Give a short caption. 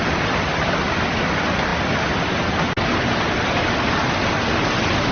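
Heavy rain pouring down on the street and pavement, a steady even hiss of downpour.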